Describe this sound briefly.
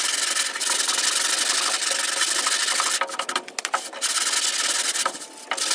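Hand-sanding cured body filler (Bondo) on a steel VW Bus door with a sanding block.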